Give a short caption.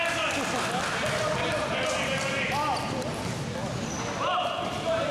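A basketball bouncing on an indoor court floor during play, with short high squeaks and players' shouts echoing through a large hall.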